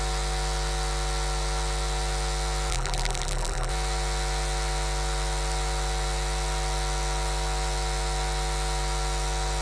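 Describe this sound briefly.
Steady electrical mains hum with a stack of higher overtones, holding at one even level. The live studio feed has lost its programme sound, leaving only the hum.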